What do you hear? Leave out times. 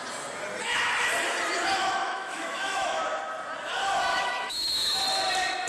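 Spectators and coaches shouting and yelling at the wrestlers, echoing in a gymnasium, with a few thuds on the mat.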